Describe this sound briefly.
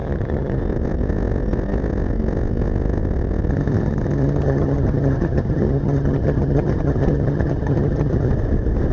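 Motorcycle riding sound picked up by a helmet camera.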